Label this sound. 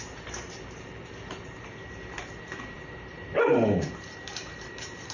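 dog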